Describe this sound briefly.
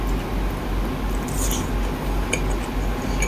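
Close-miked eating sounds: chewing of rice and fish curry and wet squishing as it is mixed by hand.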